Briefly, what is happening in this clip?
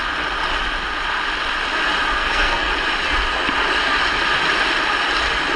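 River in high water, rushing steadily past the boat, with a low rumble of wind on the microphone.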